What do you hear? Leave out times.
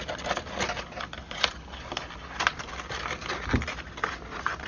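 A sheet of paper being handled and creased into pleated origami folds, giving irregular crinkling and scratching rustles with small clicks.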